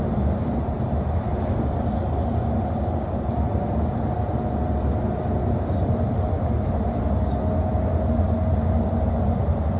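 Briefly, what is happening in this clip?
Steady low engine and road rumble of a bus heard from inside the cabin while riding, with faint steady whining tones above it.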